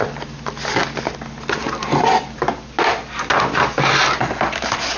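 Cardboard motherboard packaging being handled: rustling and scraping of the box and its insert, with a few light taps and knocks, the sharpest about three seconds in.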